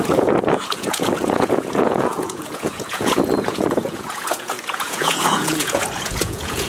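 Golden retriever puppies wading and splashing in a shallow pool of water: irregular sloshes and splashes with paw clicks, mixed with short puppy vocal sounds.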